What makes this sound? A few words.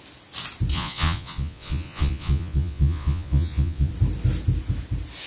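dog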